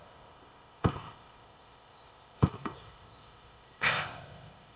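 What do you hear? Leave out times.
Basketball bouncing on an outdoor hard court.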